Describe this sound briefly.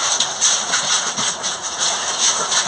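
Twenty-day-old puppies' paws and claws scrabbling and pattering on cardboard sheets and concrete, a steady scatter of small ticks and rustles.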